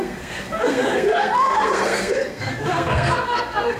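Comedy-club audience laughing and chuckling, swelling about a second in.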